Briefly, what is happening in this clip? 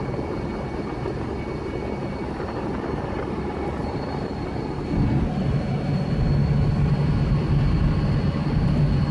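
Vehicle engine and road noise heard from inside the cabin while driving.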